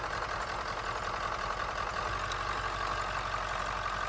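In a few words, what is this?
diesel engine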